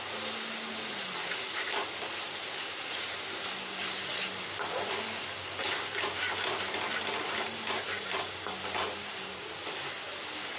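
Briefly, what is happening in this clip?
Vermicelli sizzling in oil in a frying pan while a wooden spatula stirs it, with scattered sharp scrapes and knocks of the spatula against the pan.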